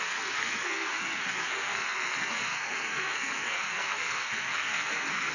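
Mountain stream rushing steadily over rocks in small cascades.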